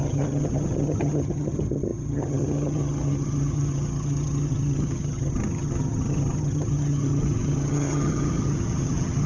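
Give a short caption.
Single-cylinder four-stroke dirt bike engine running steadily while riding a dirt road, heard from the bike itself.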